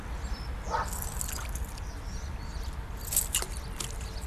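A short animal call about a second in, like a distant dog's yip, over a steady low rumble, with a few faint sharp clicks near the end.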